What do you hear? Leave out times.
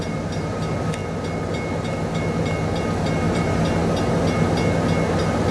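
CN SD70M-2 diesel locomotive with a Nathan K5LLA five-chime air horn.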